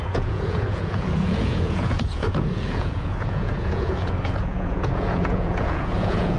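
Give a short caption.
Skateboard riding back and forth on a plywood halfpipe: a steady rumble of the wheels on the ramp, broken by several sharp clacks as the board hits the coping and deck.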